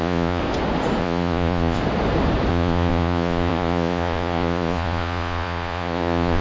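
Steady rushing of a shallow river flowing past the bridge pillars, mixed with the rumble of traffic on the highway bridge overhead. It eases slightly about five seconds in.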